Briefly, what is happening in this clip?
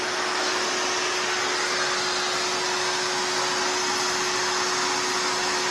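Vacuum cleaner running steadily: an even rushing hiss with one constant whine held under it.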